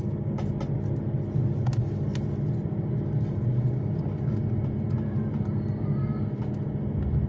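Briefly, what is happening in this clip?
Light clicks, taps and scraping from gloved hands handling an iPad screen panel and peeling its protective film.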